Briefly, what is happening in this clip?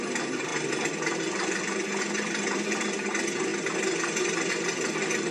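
Steady mechanical drone, like an engine running, holding even throughout.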